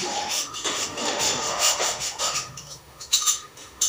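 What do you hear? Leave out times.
Steel kitchen knife blade scraping along a wet slate pencil in repeated strokes.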